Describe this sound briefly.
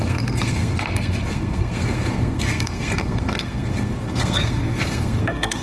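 Small metal clicks and scrapes of hand work on a rock-drill hydraulic accumulator in a vise as a Schrader valve is threaded into its gas charge port. The clicks are irregular.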